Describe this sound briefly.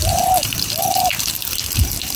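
Thin stream of water trickling steadily from a hand pump's spout and splashing onto a stone slab, the pump flowing by itself with nobody working the handle.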